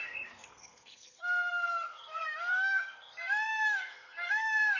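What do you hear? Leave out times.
Indian peafowl (peacock) calling.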